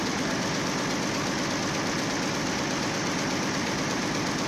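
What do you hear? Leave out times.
Schiffli embroidery machine running, a dense steady mechanical clatter from its row of needles and shuttles stitching.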